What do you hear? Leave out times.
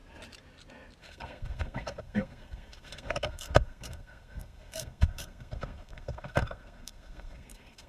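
Irregular clicks, knocks and small rattles of hands and tools working on a 1974 Plymouth Valiant's steering wheel hub and steering column.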